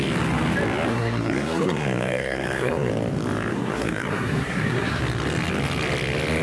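Several 250cc motocross bikes racing around a dirt track, their engines revving up and dropping back again and again as the riders accelerate, shift and take the jumps.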